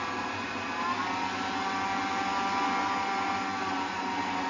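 Electric blender on a food-processor base running at speed, a steady loud motor whine as it blends chunks of tomato and onion in a little water. It starts suddenly at the beginning.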